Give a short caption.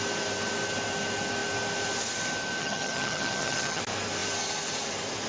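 StrojTOS MC80 five-axis CNC milling machine running a cut: a steady spindle hum with a high whine over a spray of coolant.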